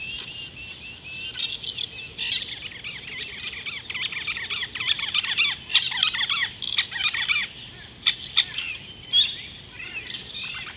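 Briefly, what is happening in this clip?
A chorus of wild birds chirping and trilling in repeated bursts over a steady, high-pitched insect drone.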